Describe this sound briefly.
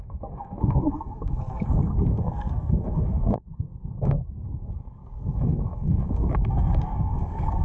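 Underwater sound picked up by a diver's camera in a river.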